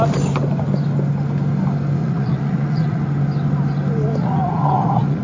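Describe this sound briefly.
Hoofbeats of a two-horse carriage team trotting over grass and dirt, over a steady low hum and background voices.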